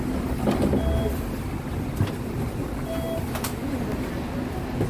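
Hong Kong double-decker tram running along the street, heard from inside the car: a steady low rumble with a few sharp knocks. A short beep repeats about every two seconds.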